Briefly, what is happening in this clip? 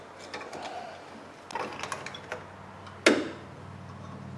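Metal clicks and clinks of a rear drum brake shoe hold-down spring, cup and pin being pressed and twisted into place with pliers. The clicks are scattered, a few with a brief metallic ring.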